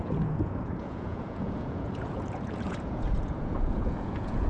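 Wind buffeting the microphone over the wash of the sea around a small boat, with a few faint clicks; the low wind rumble swells from about three seconds in.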